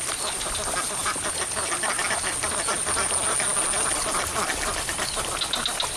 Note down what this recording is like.
A recording of duck and bird chatter with sounds of cicadas and rattle used to chase away birds in the background taken on a rice field near Omah Apik.